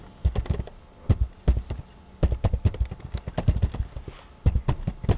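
Typing on a computer keyboard: quick runs of key clicks in several bursts, with short pauses between them.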